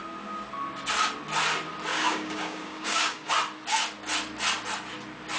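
Palette knife scraping paint across a stretched canvas in a run of short strokes, about a dozen, starting about a second in.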